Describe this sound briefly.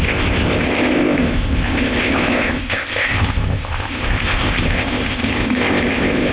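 Mountain bike running fast down a dry dirt trail: the tyres rumble over the hardpack and wind buffets the chest-mounted microphone, with the rumble dropping away briefly a few times.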